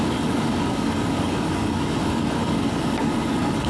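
Steady low background hum with two faint clicks near the end.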